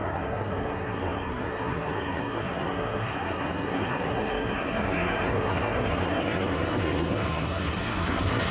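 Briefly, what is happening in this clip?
Boeing 777 jet airliner flying low overhead on final approach with gear down.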